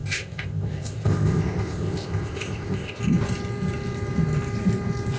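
A steady, pitched machine hum with overtones starts abruptly about a second in and holds level, with a brief low thump about midway.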